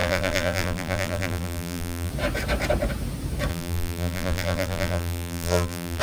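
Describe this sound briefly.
Dual brush pen colouring on paper in quick back-and-forth strokes.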